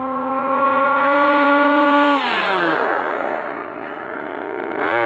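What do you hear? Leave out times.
Baja 5B 1/5-scale RC buggy's 29cc two-stroke CY29RC engine with an expansion pipe and silencer, making speed runs at full throttle.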